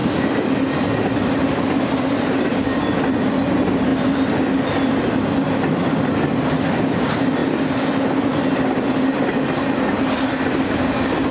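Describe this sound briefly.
Freight cars of a BNSF intermodal train, loaded with containers and truck trailers, rolling past on the rails: a steady loud rumble of wheels on track with a held humming tone.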